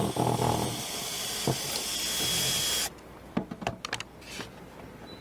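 Hitachi 18 V cordless drill/driver with a socket, spinning out a lag bolt. The motor runs loudly at first, then lighter and higher for a couple of seconds as the bolt comes free, and stops about three seconds in. A few sharp clicks of metal on the bolt and socket follow.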